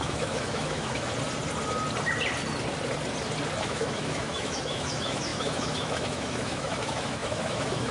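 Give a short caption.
Birds chirping in short, high, sweeping calls, in scattered clusters, over a steady rush of flowing water.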